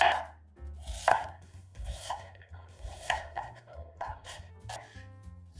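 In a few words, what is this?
knife chopping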